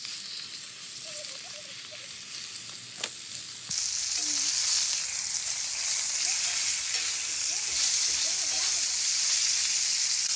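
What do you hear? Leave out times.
Beef tenderloin steaks searing in hot oil in a cast iron skillet.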